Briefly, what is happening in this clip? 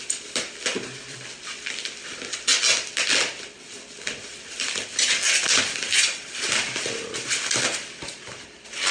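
Plastic packaging wrap rustling and crinkling in irregular bursts as a package is unwrapped by hand.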